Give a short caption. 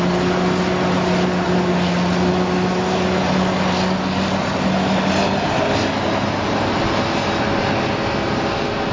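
Claas Jaguar 980 self-propelled forage harvester, with its MAN V12 engine, running under load while chopping standing corn: a loud, steady drone of engine and chopping machinery.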